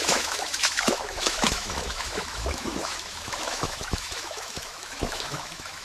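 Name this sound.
water splashing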